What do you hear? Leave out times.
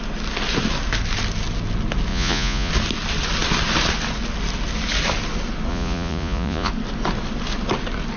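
Plastic packaging crinkling and rustling in irregular bursts as a hand mixer is unwrapped from its plastic bags and box, over a steady low hum.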